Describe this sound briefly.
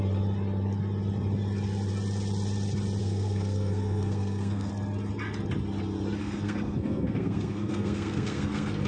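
Komatsu PC200 hydraulic excavator's diesel engine running steadily with a low drone while it digs, with scrapes and rattles of gravel as the bucket works the pile.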